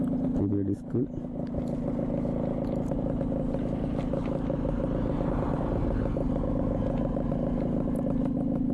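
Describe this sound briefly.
A restored Yamaha RXZ's two-stroke single-cylinder engine idling steadily.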